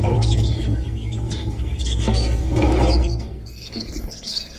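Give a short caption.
A flock of small aviary birds, budgerigars among them, chirping and chattering.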